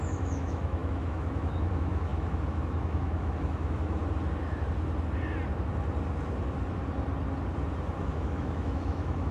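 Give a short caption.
Inland motor tanker's diesel engine running with a steady low drone as the vessel passes close by, growing slightly louder.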